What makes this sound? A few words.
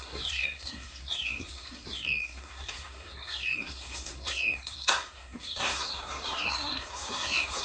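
bird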